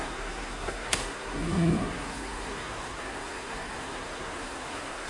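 Steady background hiss with a few light clicks and knocks of a plastic laptop being handled and set down, one sharper click about a second in.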